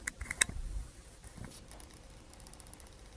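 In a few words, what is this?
clicks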